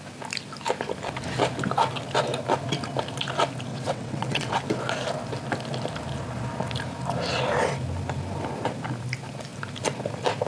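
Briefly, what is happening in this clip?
Close-miked eating: chewing, biting and wet mouth clicks as rice and green hariyali chicken curry are eaten by hand.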